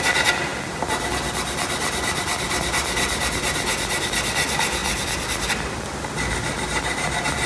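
Graphite pencil shading on drawing paper laid on a wooden drawing board: a faint, steady scratching of quick, even back-and-forth strokes building up a tone.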